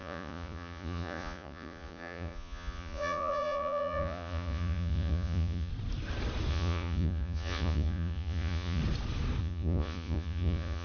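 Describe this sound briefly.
Mountain bike rolling fast down a dirt trail: wind buffeting the action camera's microphone over the rumble of the tyres on the ground.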